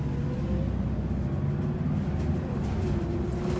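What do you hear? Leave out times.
Isuzu Erga city bus's four-cylinder diesel heard from inside the cabin, pulling away from a standstill.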